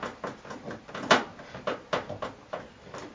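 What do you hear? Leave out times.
Hand screwdriver driving screws back into the lint trap cover in the door opening of an Electrolux dryer: irregular clicks and small knocks, with handling and scraping between them.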